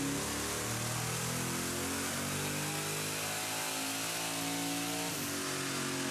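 Twin-turbocharged 5.3 L LS V8 in a Chevy S10 running under load on a chassis dyno during tuning, quiet through its full exhaust with mufflers. Its pitch holds steady and then steps up and down between engine speeds.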